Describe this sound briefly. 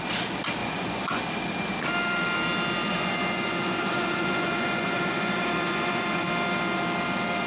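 CTC Analytics HTS PAL autosampler starting up.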